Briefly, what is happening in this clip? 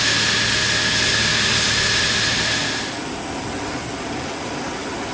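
Jet engine running on a flightline: a steady whine and hiss with a sustained high tone, the sound changing abruptly a few times between shots.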